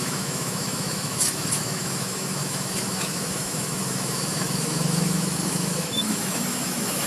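Outdoor background of a steady high insect drone over a faint low rumble, with a brief click about one and a half seconds in.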